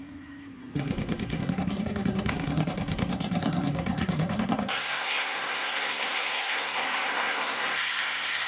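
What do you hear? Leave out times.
Metalworking noise on a large steel pipe mast in three cut-together stretches. First comes a dense rattling buzz.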